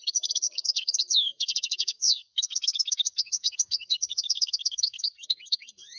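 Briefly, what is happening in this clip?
European goldfinch singing: a fast, unbroken run of twittering notes with rapid buzzy trills and a few rising whistled sweeps, ending on a trill.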